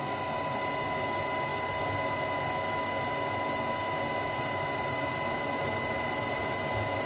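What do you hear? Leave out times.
Steady in-flight noise inside a UH-60 Black Hawk helicopter: a constant rush with several steady whining tones.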